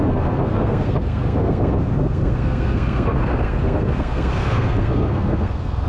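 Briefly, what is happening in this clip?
Motorcycle engine running steadily while riding through city traffic.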